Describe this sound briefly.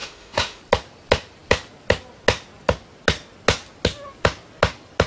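Sharp wooden knocks.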